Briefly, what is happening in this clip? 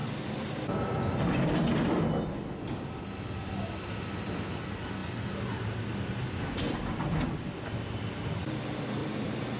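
Ship-to-shore container crane handling a pair of steel containers.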